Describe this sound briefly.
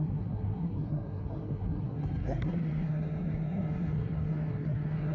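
Komatsu PC400LC demolition excavator's diesel engine running steadily.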